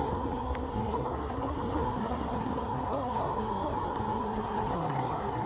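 Ford 600 tractor's four-cylinder engine running steadily, just brought back to life after sitting unused for 20 years.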